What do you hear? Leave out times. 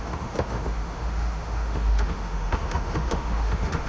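Open voice-chat microphone carrying background noise: a steady low hum with a faint steady tone above it, broken by irregular faint clicks and crackles.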